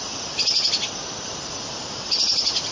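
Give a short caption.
Treeshrew (Tupaia) calling.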